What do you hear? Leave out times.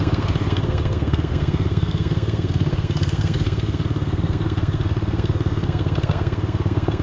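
ATV engine running steadily.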